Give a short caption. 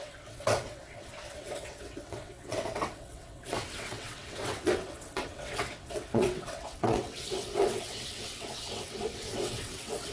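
Dishes being washed by hand in a kitchen sink: plates and cutlery clinking and knocking against each other, with water running from the tap in a few short spells.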